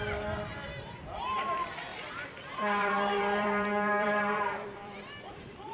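A steady, flat-pitched horn-like drone. It dies away just after the start and sounds again for about two seconds mid-way, the loudest thing heard, with voices calling out between and over it.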